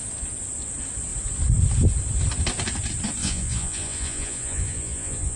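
Steady high-pitched drone of insects in the bush. A couple of low thuds come about one and a half seconds in, and a quick run of faint sharp cracks follows between about two and three and a half seconds in.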